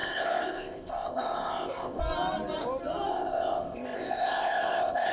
festa e reza do povo kalunga